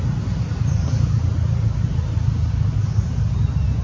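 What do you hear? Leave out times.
Steady low rumble of outdoor background noise.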